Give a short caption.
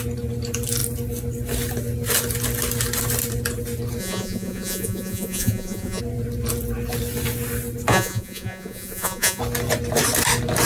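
Close-miked eating and food-handling sounds.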